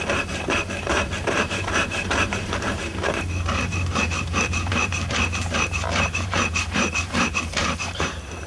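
Hand stone rubbing and scraping over a stone metate, grinding anthill stone into powder in quick even strokes, about three a second, fading near the end.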